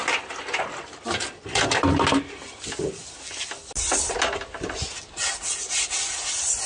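Dishes washed by hand in a large metal basin: metal pots, bowls and trays clanking and scraping, with water poured from a bucket and splashing. The loudest is a cluster of clanks about one and a half seconds in.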